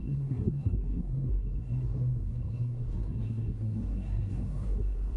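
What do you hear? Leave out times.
Steady low rumble of a motor vehicle.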